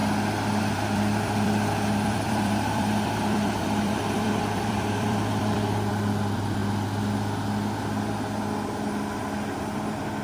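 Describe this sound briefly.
CAT D6R XL crawler dozer's diesel engine running steadily under load as the dozer pushes soil and rock with its blade.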